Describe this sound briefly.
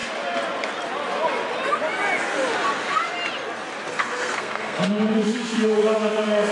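Ice hockey game in a small arena: crowd and bench voices chattering, with sharp clacks of sticks and puck.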